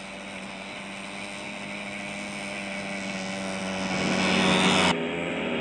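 Small moped engine running at a steady pitch, growing steadily louder as the moped rides closer. About four and a half seconds in, the sound cuts sharply to a different moped engine.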